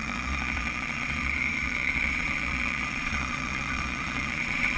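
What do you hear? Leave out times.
Cosmos weight-shift microlight trike's engine running steadily.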